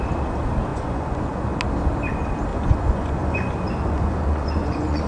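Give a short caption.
Streamside outdoor ambience: small birds call now and then with short high chirps over a steady low rumble of distant traffic.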